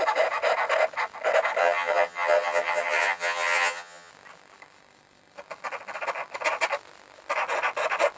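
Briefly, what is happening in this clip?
Hand saw cutting into wood in quick back-and-forth strokes, in several runs broken by short pauses.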